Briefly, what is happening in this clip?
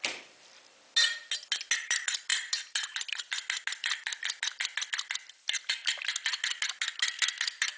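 A fork beating raw egg in a ceramic plate.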